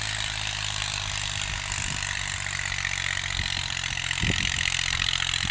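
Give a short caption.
Deutz-Fahr tractor's diesel engine running steadily while it pulls an implement across a field.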